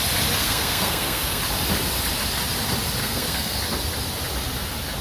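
Stanier Black Five steam locomotive moving off slowly from a platform, with a steady low rumble and steam hiss and a few faint knocks.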